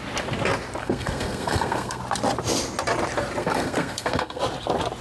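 Irregular knocks, bumps and rustling of a person climbing up into a semi-truck cab and settling into the driver's seat, over a low steady hum.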